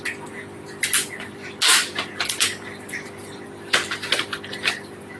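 Hands handling a new smartphone and its packaging: a scattering of small clicks and taps, the sharpest about two seconds in, over a faint steady hum.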